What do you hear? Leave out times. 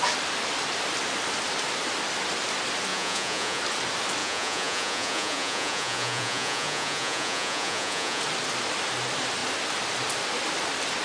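Steady rain falling in a forest, an even, unbroken hiss.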